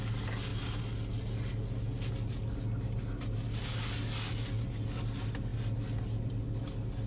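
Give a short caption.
Steady low drone of a car's engine and road noise heard inside the cabin, with a few soft rustles over it.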